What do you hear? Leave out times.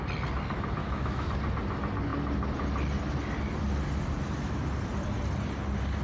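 Steady low rumble of an idling engine.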